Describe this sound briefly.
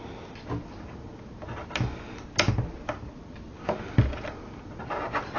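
Irregular light clicks and knocks of an iMac's power supply circuit board being worked loose by hand and its remaining cable connector unplugged.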